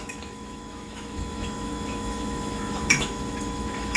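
Close-up chewing of a mouthful of steak and mac and cheese with the mouth closed, with two sharp clicks about three and four seconds in as a metal fork strikes the glass baking dish. A faint steady hum sits underneath.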